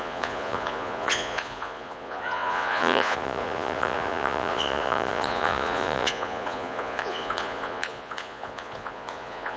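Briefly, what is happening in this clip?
Table tennis rallies: the ball clicks back and forth off the rackets and the table over the steady noise of a crowded hall.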